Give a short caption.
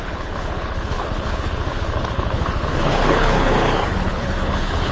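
Kymco Xciting S400i scooter running at low road speed, its engine mixed with wind rumble on the camera microphone.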